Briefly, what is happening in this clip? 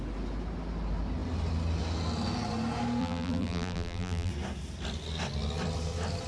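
A train running on the rails.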